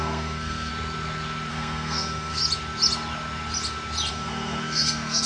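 Steady low machine hum with a faint high whine from the running plasma cutter setup, and small birds chirping repeatedly from about one and a half seconds in.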